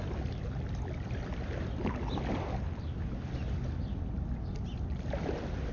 Washington St, Newport, RI, USA - Water and Birds, Newport
Sounds of water and birds in Newport, RI
Zoom h6